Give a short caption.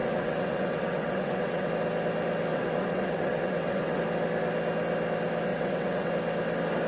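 Pressure washer running steadily, its motor humming under the hiss of the water spray striking the truck's body panels and the wet floor.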